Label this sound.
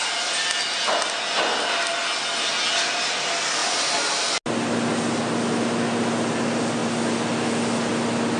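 welder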